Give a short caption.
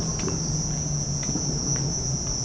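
Chorus of crickets or similar night insects: a steady, unbroken high-pitched drone.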